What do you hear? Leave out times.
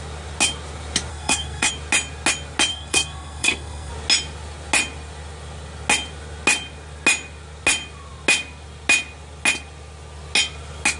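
Blacksmith's hammer forging hot coil-spring steel on an anvil.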